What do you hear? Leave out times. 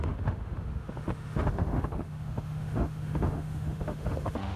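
Riding inside a moving bus: engine rumble with frequent rattling knocks and clatter.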